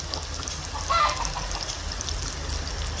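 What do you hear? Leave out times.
Chickens clucking, with a rooster crowing.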